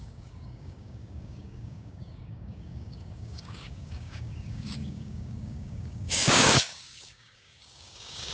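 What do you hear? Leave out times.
An Estes B6-4 black-powder model rocket motor firing.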